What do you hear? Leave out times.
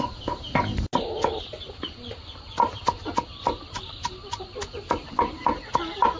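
A large knife chopping shallots on a wooden board.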